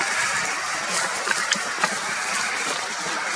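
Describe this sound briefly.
A steady noisy hiss with a handful of short sharp clicks and knocks.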